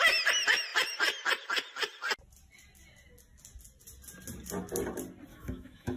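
A person laughing in quick, high-pitched repeated notes for about two and a half seconds, then only faint, indistinct low sounds.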